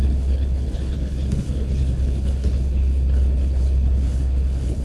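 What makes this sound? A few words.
rumble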